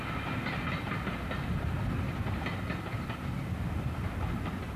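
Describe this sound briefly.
Class 50 diesel-electric locomotive, with its English Electric 16-cylinder engine, running steadily as it passes hauling coaches.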